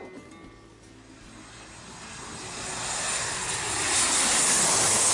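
Jet airliner passing low overhead on its landing approach, gear down: the engine noise swells over a few seconds into a loud rushing hiss that peaks near the end.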